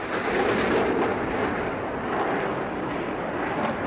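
Fighter jet's engine running at high power on takeoff, a loud, steady rush of jet noise that cuts off abruptly near the end.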